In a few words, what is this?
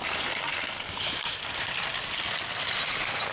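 footsteps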